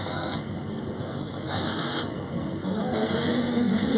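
Aerosol can of red dye penetrant spraying in three bursts of hiss: the first ends about half a second in, the second lasts about a second, and the third starts near three seconds in. The penetrant is being applied to metal test pieces, the penetrant stage of a dye penetrant crack test.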